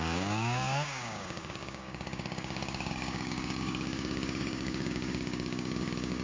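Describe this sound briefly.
Stihl MS170 two-stroke chainsaw with a freshly fitted big-bore kit, pull-started with several quick pulls on the starter cord.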